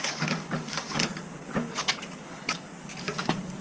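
RockShox Recon RL Solo Air suspension fork pumped by hand and let spring back, giving a string of irregular knocks and clicks as it tops out. This is typical of a blown-off top-out bumper.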